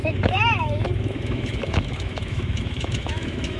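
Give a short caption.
Small engine running steadily with a low, rapidly pulsing hum, as from a golf cart at rest.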